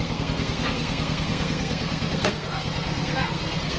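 Band sawmill's engine running steadily with a fast, even low pulse, the saw not cutting. A single sharp knock about halfway through.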